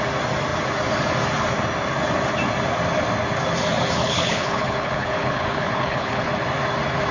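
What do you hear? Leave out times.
Tractor-trailer's diesel engine running steadily, broken by three short hisses of the air brakes.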